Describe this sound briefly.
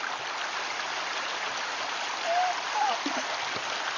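Shallow creek water running steadily over a stony bed.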